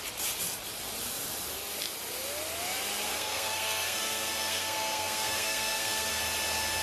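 Garden hose spray hissing steadily through a 3D-printed skateboard-bearing cleaner, while the assembly spins up under the jet with a whine that rises in pitch over about two seconds and then holds steady. Only the centre bearing is spinning; the smaller bearings stay still.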